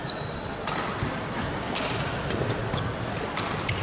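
Badminton rally: sharp cracks of rackets striking the shuttlecock, roughly a second apart, with players' footfalls thudding on the court floor and a short high shoe squeak near the start, over a steady hall hiss.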